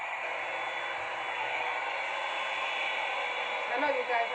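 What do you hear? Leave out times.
Revlon One-Step Hair Dryer and Volumizer, a round-brush hot-air styler, running steadily as it is drawn through damp hair: a constant rush of fan air with a steady motor whine.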